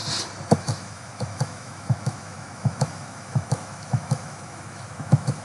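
Computer mouse clicking over and over, light sharp clicks at about three a second, some coming in quick pairs.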